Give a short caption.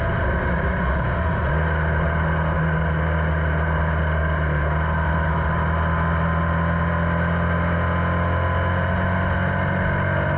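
Formula Vee race car's air-cooled Volkswagen flat-four engine running hard on track, heard onboard.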